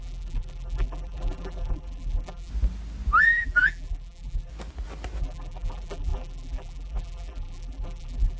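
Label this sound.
whistle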